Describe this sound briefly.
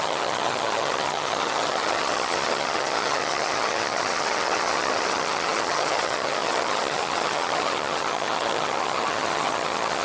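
Shallow river rapids.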